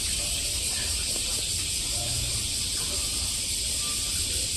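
Steady high hiss over a low hum: constant room noise with no distinct event.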